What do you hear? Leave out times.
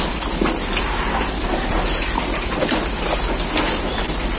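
Chewing and lip-smacking of rice and chicken curry eaten by hand, with soft wet squishes of fingers working the rice.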